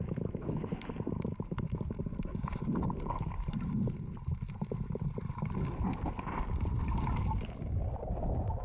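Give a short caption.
Underwater sound picked up by an action camera: a muffled rumble of moving water and bubbles after a diver's entry.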